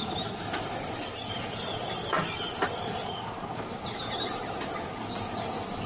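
Birds calling with many short, falling chirps over a steady outdoor background, with one sharp, loud click about two seconds in and a softer one just after.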